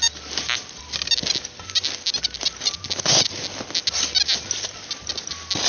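A shovel digs into snowy forest soil, with a series of scrapes and strikes; the strongest comes about halfway through and another near the end. Short warbling tones from a metal detector sound now and then among the strokes.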